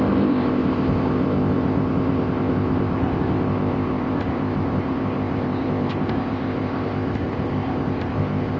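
A harbour tour boat's engine running steadily, a loud, even drone heard from on board.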